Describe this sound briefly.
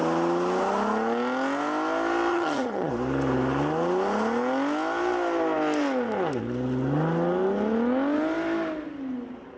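2018 Camaro RS's V6 revving hard through a burnout in Tour mode.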